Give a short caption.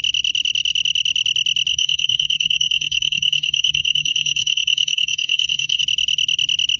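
Long-tailed tree cricket (긴꼬리, Oecanthus longicauda) singing one continuous, even trill with no breaks. The recording was made at 26 °C, a temperature that sets the trill's pulse rate.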